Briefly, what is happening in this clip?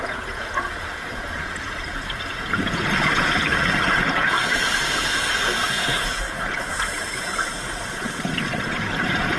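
Scuba regulator breathing underwater, about four slow breaths.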